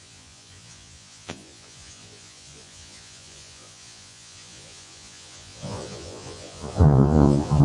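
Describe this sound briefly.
Thunder.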